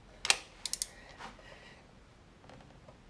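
Metallic clicks and creaks of a long-handled wrench turning a thread tap in the stripped spark plug hole of a VAZ 2109 cylinder head, recutting the thread. A few sharp clicks come about half a second in, with a louder cluster at the end.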